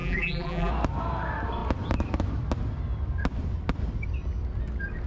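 Aerial firework shells bursting overhead: a series of sharp bangs and cracks, about seven, most of them between one and four seconds in, over a steady low rumble.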